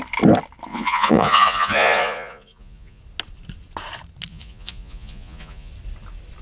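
Two loud gulping swallows of a drink from a glass jar, followed by a breathy exhale. Faint clicks of chopsticks and a ladle against the food and dishes follow in the quiet that remains.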